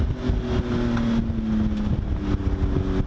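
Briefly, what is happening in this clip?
Race car's engine heard from inside its stripped cockpit, running loud on track.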